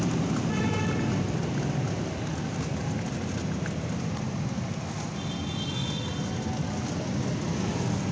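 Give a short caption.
Street traffic.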